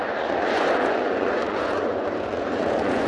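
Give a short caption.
Mitsubishi F-2 fighters' single General Electric F110 turbofans running at full afterburner on take-off, a heavy jet roar.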